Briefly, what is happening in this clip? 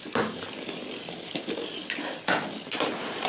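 Battery-powered Weazel Ball toy switched on and rolling across carpet, its plastic ball giving a few sharp, irregular clicks and knocks as it tumbles with the furry weasel attached.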